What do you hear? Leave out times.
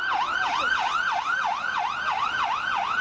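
Vehicle siren in a fast yelp.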